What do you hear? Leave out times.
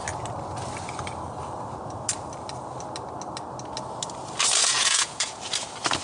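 Camp cookware and utensils being handled.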